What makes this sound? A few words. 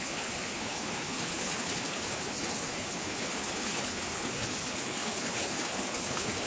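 waterfall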